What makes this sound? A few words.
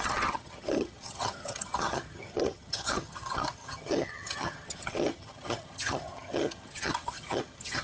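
ice chewing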